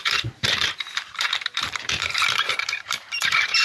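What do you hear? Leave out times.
Plastic toy train and toy car being pushed, rolled and knocked about on a paper notepad: an irregular run of clicks, clatters and scrapes with a few short pauses.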